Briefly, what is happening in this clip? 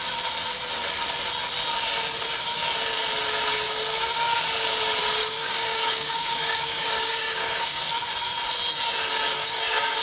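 Electric angle grinder grinding down excess weld on a steel frame, running continuously with a grinding hiss.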